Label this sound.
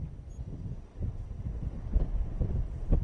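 wind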